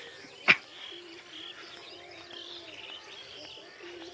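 Outdoor chorus of many small birds chirping and calling, with a faint steady background hum. A single sharp knock, the loudest sound, comes less than a second in.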